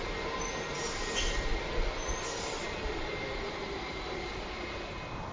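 Washington Metro subway train braking to a stop alongside an underground station platform, the steady rumble of the cars with wheel squeal. Two short high hisses come about one second and two and a half seconds in.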